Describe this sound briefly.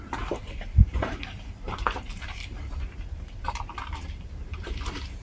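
Footsteps on a debris-strewn floor: irregular crunches and clicks of grit, plaster and broken wood underfoot, faint and uneven.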